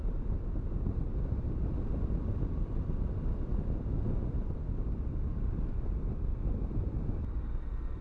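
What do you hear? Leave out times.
Triumph Scrambler 1200 XC's 1200 cc parallel-twin engine running under way, mixed with wind rush on the microphone.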